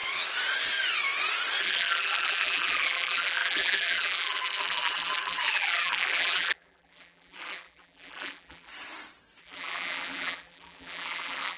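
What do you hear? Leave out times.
Corded drill with a paddle mixer churning epoxy grout in a plastic bucket.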